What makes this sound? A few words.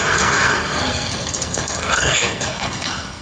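chain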